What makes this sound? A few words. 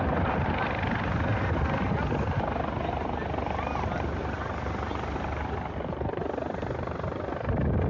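helicopter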